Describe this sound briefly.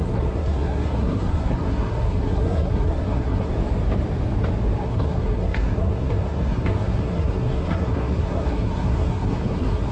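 Moving escalator running steadily: a low rumble with a constant hum and a few faint clicks, heard while riding on it.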